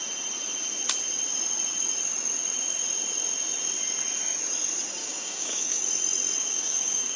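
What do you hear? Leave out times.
Nature ambience of insects chirring in a steady, high, unbroken buzz.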